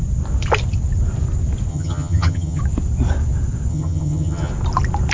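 A hooked snook splashing and thrashing in shallow water near the end, after a few faint ticks and one sharp click about half a second in.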